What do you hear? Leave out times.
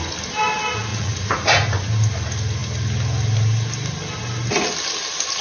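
Chopped onions sizzling as they fry in hot oil in an aluminium pot, a steady hiss that grows louder for a while mid-way.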